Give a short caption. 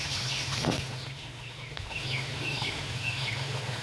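Steady rushing of a flowing stream.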